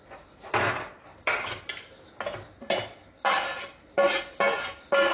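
Steel spoon scraping and knocking against a stainless steel bowl and pan as grated coconut is scraped out into the pan. A series of short metallic scrapes and clinks about half a second apart, growing louder about three seconds in, with a faint ring from the metal.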